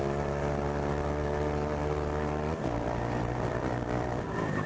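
Bajaj Pulsar NS200 single-cylinder engine running steadily under way. About three seconds in, the revs drop sharply.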